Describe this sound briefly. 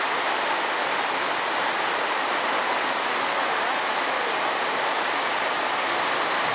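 Heavy rain pouring down in a steady, loud downpour.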